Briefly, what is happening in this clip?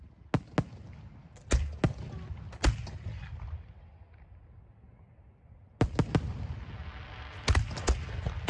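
Racks of display-firework mortar tubes firing aerial shells: many sharp booms, some in quick runs of two or three, over a low rumble.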